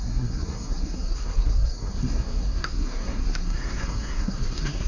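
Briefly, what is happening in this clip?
A steady, high-pitched chorus of insects chirring without a break, with a few faint clicks scattered through it.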